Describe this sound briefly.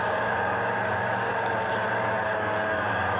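DJI Phantom quadcopter's motors and propellers buzzing steadily, heard from the action camera it carries.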